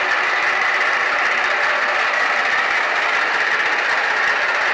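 Massey Ferguson 1035 DI tractor's three-cylinder diesel engine running steadily and loudly.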